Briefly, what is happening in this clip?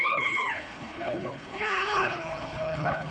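A toddler crying hard during a haircut.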